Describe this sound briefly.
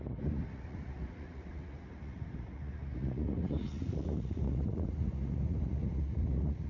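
Royal Mail Class 325 electric multiple unit passing close by, its wheels and running gear rumbling over the rails.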